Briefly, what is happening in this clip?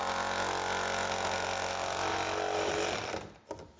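One-handed Milwaukee reciprocating saw with a jigsaw-style blade cutting through a motorcycle saddlebag lid, its motor running steadily.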